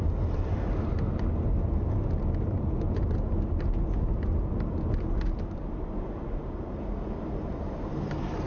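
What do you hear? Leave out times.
Car driving, heard from inside the cabin.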